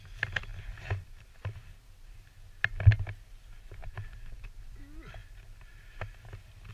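Footsteps crunching through dry fallen leaves on a wooded slope, about two steps a second, each with a dull thud of the footfall. One step about three seconds in is heavier.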